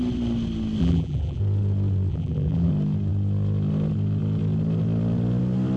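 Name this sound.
motorcycle engine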